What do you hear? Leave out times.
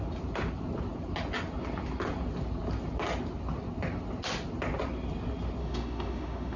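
Metal spoon clinking and scraping against a stainless steel cooking pot as a pot of crabs in coconut milk is stirred: scattered light clicks.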